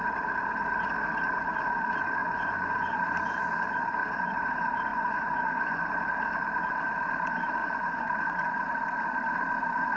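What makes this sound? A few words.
motorcycle engine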